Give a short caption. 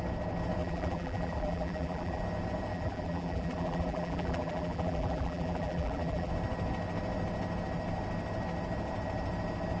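Helicopter engine and rotor noise: a steady drone with a constant whine over a broad rumble.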